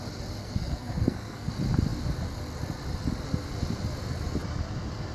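Wind buffeting the microphone: a low, gusty rumble that swells strongest about one and a half seconds in, over faint open-air ambience.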